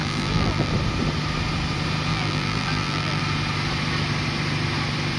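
Boat engine running steadily while the boat cruises along the river: a constant low hum, heard from on board.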